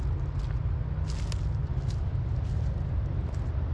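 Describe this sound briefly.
Steady low rumble.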